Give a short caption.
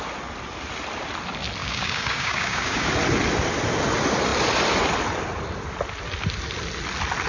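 Small waves breaking and washing up a pebble beach.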